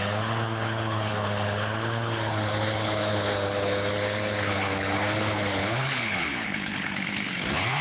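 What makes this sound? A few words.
chainsaw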